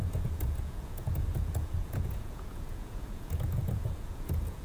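Computer keyboard being typed on in short, irregular bursts of key clicks with dull low knocks, as a short command is entered.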